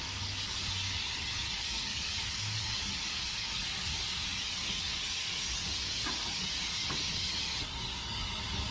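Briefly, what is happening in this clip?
Narrow-gauge George England tank engine giving off a steady hiss of steam.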